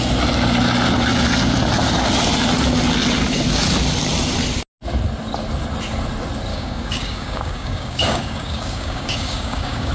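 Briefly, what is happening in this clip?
Heavy truck engine running with a steady low drone.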